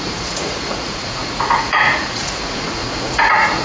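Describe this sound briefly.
A few short, light taps and clinks as pitted black olives are set by hand into a stone-coated metal baking pan lined with eggplant slices.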